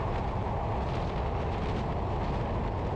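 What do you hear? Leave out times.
Sundarban Express passenger train running steadily on an elevated rail line, heard from an open carriage doorway, with wind rushing over the microphone and faint wheel clatter.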